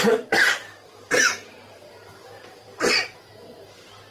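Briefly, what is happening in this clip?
A man coughing in a short fit.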